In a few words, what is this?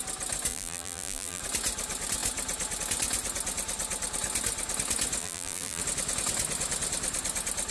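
tractor engine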